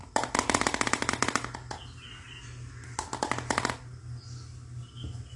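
Rapid plastic clicking and rattling from a small toy frying pan and its clear plastic lid being handled. It comes in two bursts: one lasting over a second near the start, then a shorter one about two and a half seconds in.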